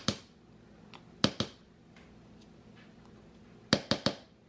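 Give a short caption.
Sharp taps and clicks of a plastic measuring spoon and spatula as mustard is scraped and knocked off the spoon into a mixing bowl.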